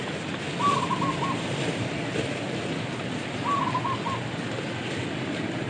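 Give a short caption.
A bird calling in the background.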